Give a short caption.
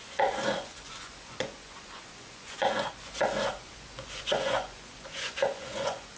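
A 240 mm SG2 Japanese gyuto slicing through zucchini, each stroke ending in a tap on an end-grain wooden cutting board.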